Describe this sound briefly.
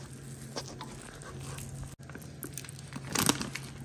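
Hand mixing and squeezing a wet gram-flour mixture in a steel bowl.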